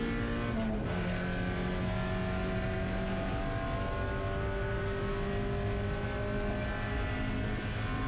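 Spec Miata race car's four-cylinder engine pulling hard under full throttle. It shifts up once about half a second in, its pitch dropping, then climbs steadily through the next gear.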